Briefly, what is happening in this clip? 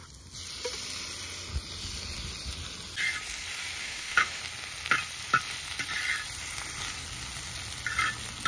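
Veal chunks and chopped onions sizzling in oil on a wide flat iron pan over a fire. A metal slotted spatula scrapes and taps across the pan in a run of sharp strokes.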